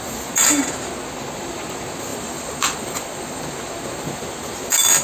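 Three light clinks about two seconds apart, the last a short rattle: small colored candies and a plastic drinking straw knocking against bowls as the candies are picked up with the straw and dropped.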